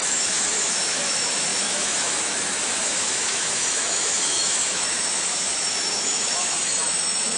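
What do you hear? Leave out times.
Steady loud roar of foundry machinery, a continuous even noise with a strong high hiss and no breaks.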